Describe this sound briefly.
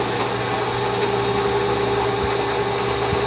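South Bend lathe running with a steady hum from its electric motor and belt drive.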